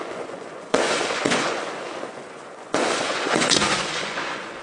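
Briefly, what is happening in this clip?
Fireworks going off.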